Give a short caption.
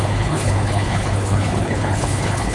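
Steady low hum under a constant hiss of bubbling water: the pumps and aerators of a live seafood tank running.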